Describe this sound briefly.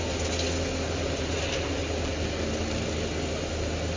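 Ford Mustang race car's engine running at low, steady revs, heard from inside the cabin, with road and tyre noise and a few faint rattles and clicks.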